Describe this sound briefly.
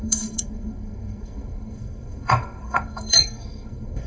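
Dishes and kitchen utensils clinking and knocking together in a handful of separate, scattered strikes as food is portioned into servings.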